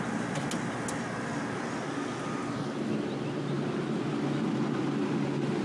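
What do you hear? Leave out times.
Bard wall-mounted heat pump running in cooling mode.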